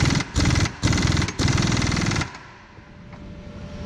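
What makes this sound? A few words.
impact wrench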